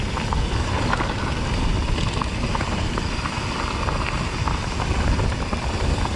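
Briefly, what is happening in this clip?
Mountain bike rolling over a loose gravel and stone track: steady tyre crunch with scattered rattles and knocks from the bike, under a low rumble of wind on the microphone.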